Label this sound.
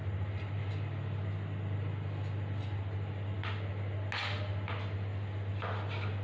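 knife chopping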